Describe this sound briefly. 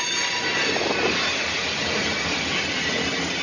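Freight train cars rolling past with a low rumble.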